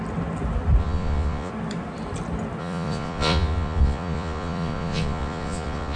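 Hand-eating sounds at brass plates: soft squishing as fingers knead rice and curry, chewing, and light contacts of fingers on the metal plates. There is a sharp tap about halfway through.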